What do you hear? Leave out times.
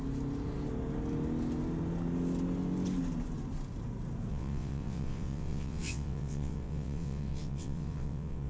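BMW E36 3 Series Compact's engine heard from inside the cabin, accelerating with the revs climbing.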